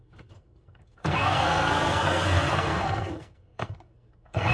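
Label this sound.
food processor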